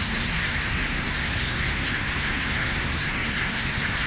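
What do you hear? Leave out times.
Heavy downpour: a steady, dense hiss of rain pouring down.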